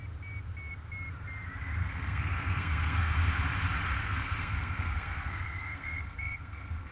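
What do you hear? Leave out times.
Wind buffeting the camera microphone in flight, a steady low rumble with gusts that swell and fade, over a paragliding variometer beeping rapidly at a high pitch in three spells, the pitch rising slightly as each spell begins: the sign that the glider is climbing in lift.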